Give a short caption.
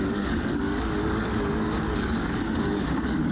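Trophy truck's race engine running hard at speed, its note rising and falling over and over with throttle and shifts, over a loud, steady rush of driving noise heard from on board.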